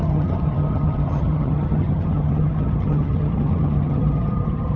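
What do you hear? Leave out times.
Scania L94 bus's rear-mounted diesel engine and driveline, heard from inside the passenger saloon.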